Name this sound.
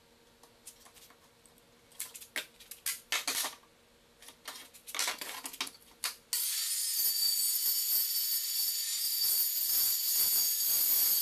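circular saw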